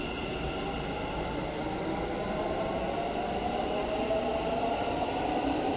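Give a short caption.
Keikyu electric commuter train in an underground station.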